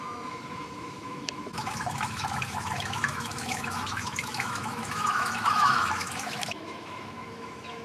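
Water pouring from a bronze dragon-head spout into the stone basin of a temple purification fountain, splashing steadily. It starts suddenly about one and a half seconds in and cuts off about five seconds later.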